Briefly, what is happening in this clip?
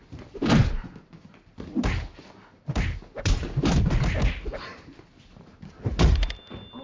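Repeated dull thuds of punches and kicks landing during kickboxing sparring: boxing gloves striking gloves, guards and bodies, plus shin-guarded kicks, coming in irregular flurries.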